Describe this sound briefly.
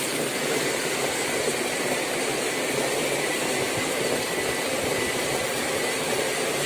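Floodwater churning and splashing around the wheels of a van moving along a flooded road.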